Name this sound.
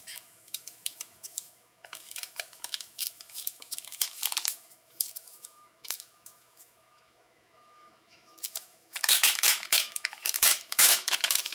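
packaging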